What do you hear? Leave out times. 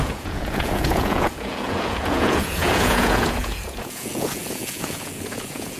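Downhill mountain bike ridden over a dirt trail: tyres rushing and skidding through loose dirt and gravel, with the bike rattling.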